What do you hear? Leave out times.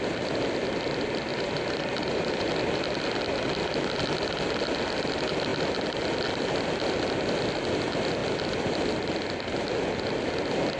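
Motorcycle underway at road speed: steady wind rush over the bike-mounted microphone mixed with the engine's drone and tyre noise, holding even throughout.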